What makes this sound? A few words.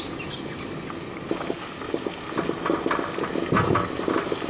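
water pouring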